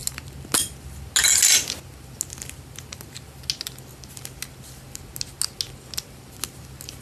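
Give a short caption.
Close-up handling of small plastic objects.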